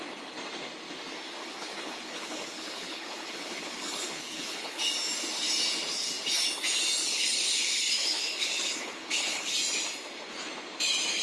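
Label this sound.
freight train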